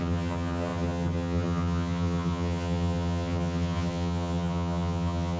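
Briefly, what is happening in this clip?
Waterfall and fast-flowing stream water rushing over rocks: a loud, steady noise.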